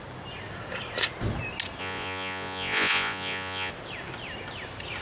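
A few sharp clicks and knocks as clam shells and a shucking knife are handled on a wooden shucking board and tray. The loudest is a sharp double click about three seconds in. Faint falling chirps repeat in the background.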